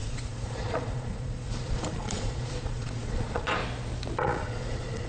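A few light clicks and taps of small metal calculator digit wheels being handled and set down on a wooden workbench, the sharpest about four seconds in, over a low steady hum.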